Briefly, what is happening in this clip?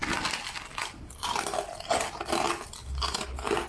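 Ice being bitten and crunched in the mouth, close to the microphone, with scattered sharp cracks.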